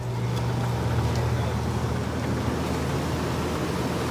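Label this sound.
furnace blower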